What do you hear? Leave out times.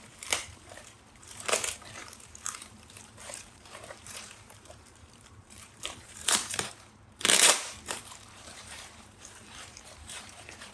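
Irregular handling sounds from tools and parts being picked up and set down: scattered sharp clicks and taps with brief crinkling.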